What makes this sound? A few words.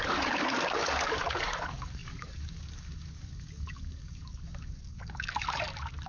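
water lapping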